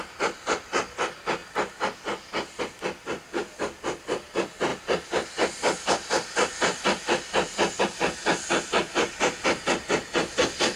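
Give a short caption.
Caledonian Railway 0-6-0 steam locomotive No. 828 working hard as it pulls away with its train: loud, regular exhaust beats that come faster as it picks up speed and grow louder as it draws near, over a hiss of steam.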